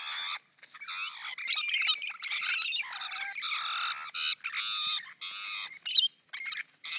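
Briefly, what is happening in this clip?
Rainbow lorikeets fighting, screeching and squawking in harsh, shrill bursts broken by short pauses.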